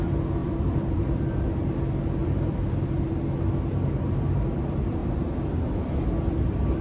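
Steady mechanical hum with a few constant tones under it, holding level without rising or falling.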